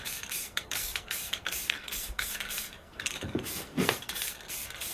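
Aerosol spray can of Rust-Oleum Painter's Touch gloss paint hissing in a rapid series of short bursts as a coat of paint is sprayed over a fiberglass canoe's gelcoat repair.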